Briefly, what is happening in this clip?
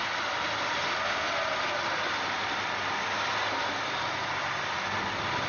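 Diesel engine of a small crawler bulldozer working under load as it pushes a dump truck stuck in mud. Its deep engine note drops and returns several times as the load changes.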